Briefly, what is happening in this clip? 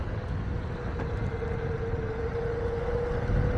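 Electric mountainboard riding on asphalt: the electric drive motor whines at one steady pitch that sags and climbs slowly with speed, over tyre rumble on the road surface and wind on the microphone.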